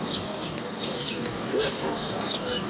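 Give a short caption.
Honeybees buzzing around their hives: the steady hum of many bees at once, with short high chirps scattered over it.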